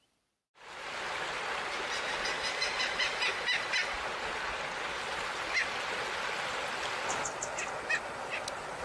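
Bird calls: a run of short, harsh repeated notes that come faster and louder around three to four seconds in, then a single loud note and a few sharper, higher notes later. A steady outdoor hiss sets in abruptly about a second in.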